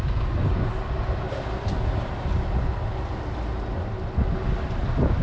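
A sailboat's inboard engine running at idle: a steady low rumble, mixed with wind buffeting the microphone.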